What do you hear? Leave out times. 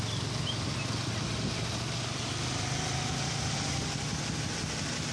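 Motorcycle engine running steadily while riding in town traffic, with wind and road noise.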